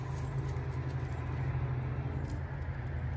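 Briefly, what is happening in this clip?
A vehicle engine idling with a steady low hum.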